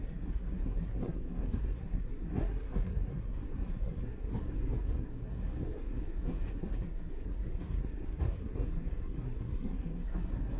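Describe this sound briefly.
Class 117 diesel multiple unit running along the line, heard from the driver's cab: the steady rumble of its underfloor Leyland diesel engines with wheels clicking over the rail joints.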